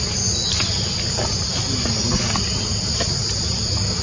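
Steady, high-pitched drone of an insect chorus over a low, even background rumble, with a few faint ticks.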